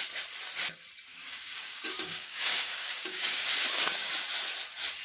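Paper wrapper around a chicken shawarma rustling and crinkling as it is peeled back and handled, with scattered small crackles.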